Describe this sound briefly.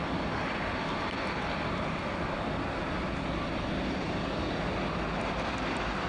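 Airbus A320neo's CFM LEAP-1A turbofan engines running as the jet rolls along the runway.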